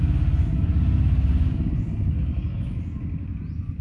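Low rumble of a passing motor vehicle's engine, growing louder over the first second and a half, then fading.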